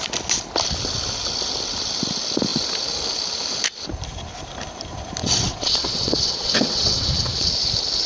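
A steady high-pitched hiss that breaks off after a sharp click about three and a half seconds in and returns a second or two later, with a few soft knocks scattered through.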